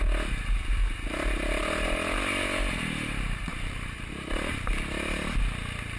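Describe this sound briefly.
Enduro motorcycle engine running on a rough forest trail, rising and falling with the throttle, with knocks and clatter from the bike over bumps.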